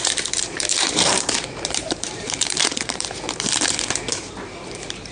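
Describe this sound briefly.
Foil wrapper of a Pokémon trading card booster pack crinkling as it is worked open by hand: a continuous run of irregular crackles and rustles.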